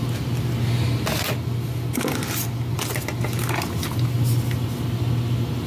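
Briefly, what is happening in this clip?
Plastic packaging crinkling and items knocking in a cardboard box as hands move toothbrush packs, toothpaste and a bag of sweets about, in scattered short bursts, over a steady low machinery hum.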